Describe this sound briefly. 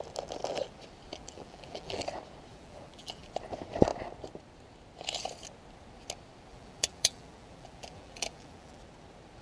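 Close handling noises as a caught crappie is held and measured against a retractable tape measure: irregular rustling and crunching.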